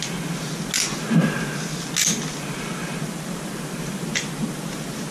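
Meat injector being worked into a raw turkey: a few short, sharp clicks from the plunger and needle, spaced irregularly, with a faint squish from the meat.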